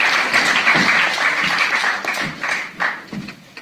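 Audience applauding a speaker onto the stage, the clapping dying away near the end.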